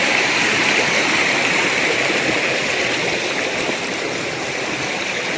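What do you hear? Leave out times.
Stream rushing over rocks.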